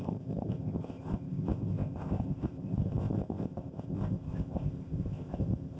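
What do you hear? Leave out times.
Wind rumbling and buffeting on the microphone over moving river water at the shoreline, in uneven gusts.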